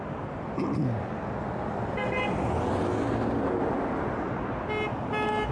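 Passing cars sounding short horn toots, one about two seconds in and a couple more near the end, over the steady hiss of traffic going by. About half a second in there is a brief sound that falls in pitch.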